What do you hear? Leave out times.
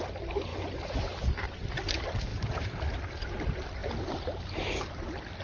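Low wind rumble on the microphone, with a few scrapes and sharp knocks as a magnet-fishing magnet is handled in gloved hands.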